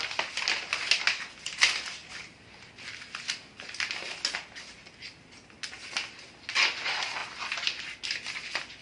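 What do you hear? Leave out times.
Sheets of pink bouquet wrapping paper rustling and crinkling as they are handled, folded and creased, with scissors cutting through the paper. The rustling comes in repeated bursts.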